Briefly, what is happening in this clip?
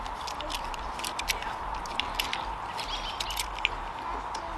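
Light metallic clicks and ticks of a hand tool working loose the mirror mount on a motorcycle handlebar.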